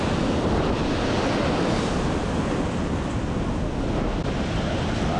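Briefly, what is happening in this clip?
Ocean surf breaking and washing over shore rocks, a steady low rush with wind buffeting the microphone.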